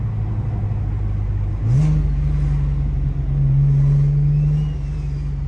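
Single-turbo BMW N54 straight-six running steadily; about one and a half seconds in, the revs rise quickly and are held higher for a few seconds, loudest just past the middle, then settle back down near the end.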